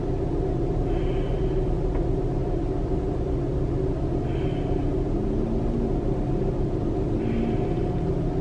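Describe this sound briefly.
Steady low rumble of a car's engine and road noise heard from inside the cabin while driving.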